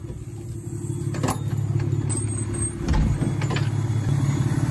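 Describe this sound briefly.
Pickup truck engine idling steadily, growing louder as it is approached.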